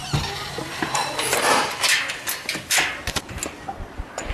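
Keys jingling on a ring while a door and a metal mesh screen door are opened and handled: a run of sharp metallic clinks and knocks.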